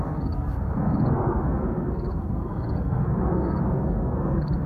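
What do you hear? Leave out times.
Jet airliner climbing out after takeoff: a steady, deep rumble of its jet engines.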